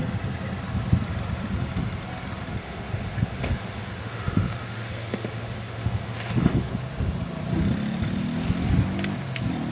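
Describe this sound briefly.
A motor vehicle's engine running steadily.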